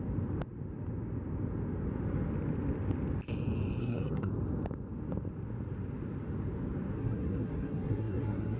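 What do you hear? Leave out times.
Steady low rumble of jet airliners taxiing on the airport's taxiways, broken by several abrupt cuts.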